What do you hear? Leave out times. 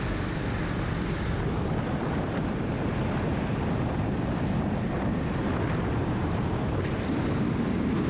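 Go-kart engine running at racing speed, heard from an onboard camera, with heavy wind buffeting on the microphone. The sound stays loud and steady throughout.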